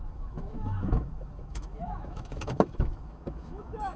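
Car running with a steady low rumble, broken by several sharp knocks, the loudest about three-quarters of the way through, and brief bits of voice.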